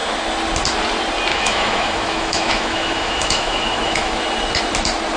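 Computer mouse clicking: about a dozen sharp, irregularly spaced clicks over a steady low hum and hiss from the recording.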